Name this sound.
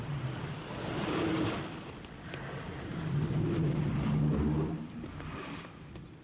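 vehicle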